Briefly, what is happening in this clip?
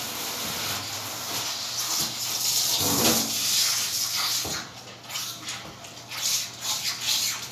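Water hissing from a hand-held sprayer as a dog's coat is rinsed in a grooming tub.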